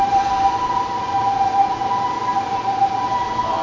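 A steady high-pitched two-note tone held unbroken, over a low rumble.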